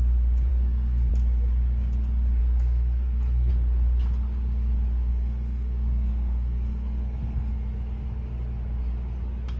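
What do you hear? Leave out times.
A steady low mechanical rumble with a few faint steady hum tones, like a motor or engine running.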